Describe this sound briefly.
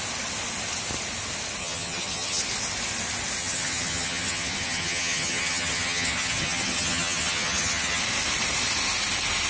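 Heavy rain pouring steadily onto a wet street, parked cars and roadside hedges and trees: a continuous even hiss.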